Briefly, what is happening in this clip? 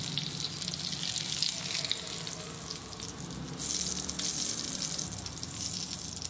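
Marinated fish pieces sizzling as they fry in oil in a pan over a medium flame.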